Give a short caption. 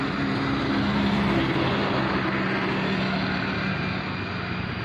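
Road traffic passing on a village road: motor vehicles going by one after another, their engine hum and tyre noise swelling as each passes.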